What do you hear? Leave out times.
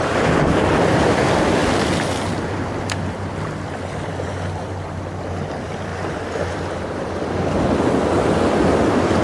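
Surf washing against a jetty.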